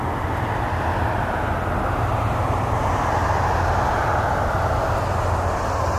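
Distant jet engine noise from an Airbus A319 with IAE V2500 turbofans as it touches down and rolls out on the runway: a steady rush over a low hum that swells and grows brighter about halfway through.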